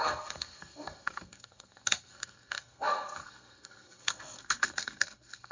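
A pet dog barking twice, right at the start and again about three seconds in, over the crinkle and clicks of a plastic surprise-capsule wrapper being peeled open by hand.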